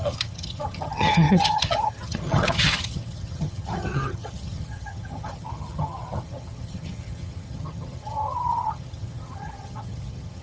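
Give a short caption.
Backyard hens clucking quietly.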